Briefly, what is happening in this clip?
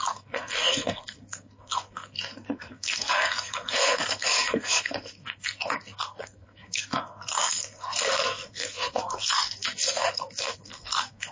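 Close-miked chewing and biting of a hand-eaten meal of fried fish and rice with shrimp paste chilli sauce: wet, clicky mouth sounds in dense bursts broken by short pauses.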